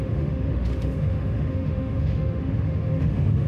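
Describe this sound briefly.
Tram running between stops, heard from inside the car: a steady low rumble of wheels on rails with a steady hum above it and a few light clicks.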